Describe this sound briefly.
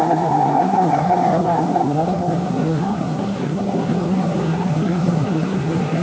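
Jet aircraft passing at low level.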